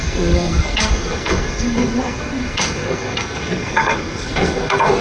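Clay roof tiles clinking and knocking against one another and the steel frame as they are handled and set in place: several sharp separate knocks with a short ring, a quick pair of them near the end.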